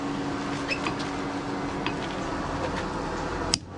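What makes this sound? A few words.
hammer on anvil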